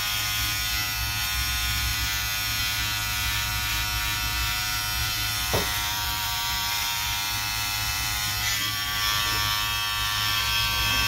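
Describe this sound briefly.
Electric hair trimmer buzzing steadily as it edges a beard line and the hair around the ear.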